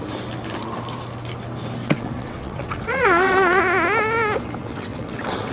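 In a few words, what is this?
puppy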